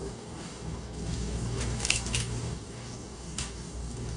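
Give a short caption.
Tomato sauce with eggs simmering in a pan: faint bubbling and scattered small pops over a steady low hum.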